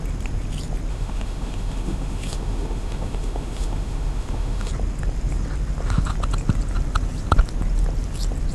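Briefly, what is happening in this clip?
Cat licking jelly from a small plastic cup held in a hand: faint wet licking and smacking clicks of the tongue.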